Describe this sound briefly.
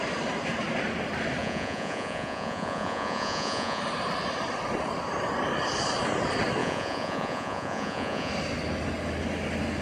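Airbus A319 airliner whining steadily while it is pushed back by a tug.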